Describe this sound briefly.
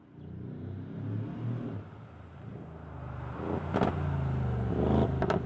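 Mercedes-AMG GLE 63's twin-turbo V8 accelerating as the SUV drives past, its engine note building and growing louder.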